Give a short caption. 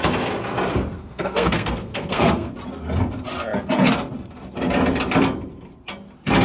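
Irregular clunks, scrapes and rattles of metal body parts being handled and worked loose inside an old car body, one after another with no steady rhythm.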